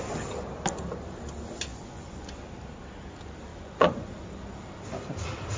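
A few small sharp clicks, then one louder knock about four seconds in, as the fibre laser cutting head is handled and set against its metal mounting plate. A low steady rumble sits underneath.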